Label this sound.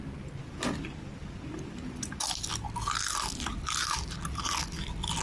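seaweed snack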